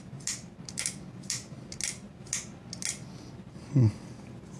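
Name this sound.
folding knife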